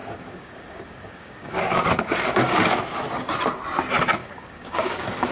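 Cardboard packaging being handled and slid about, rubbing and scraping with small knocks. This comes in two spells, the first starting a little under two seconds in and the second near the end.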